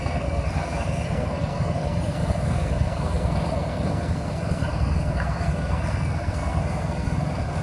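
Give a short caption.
Heavy diesel truck engines running steadily as a slow convoy of tractor units hauling oversize loads on multi-axle trailers passes by, with a continuous low rumble.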